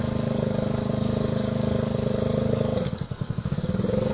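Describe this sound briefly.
SSR 110cc pit bike's single-cylinder four-stroke engine running while being ridden.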